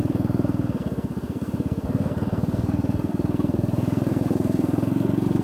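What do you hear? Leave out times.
Motorcycle engine running steadily while riding, heard from the bike itself; its deep note dips briefly a few times.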